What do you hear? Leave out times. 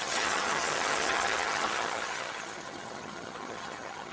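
Ocean surf.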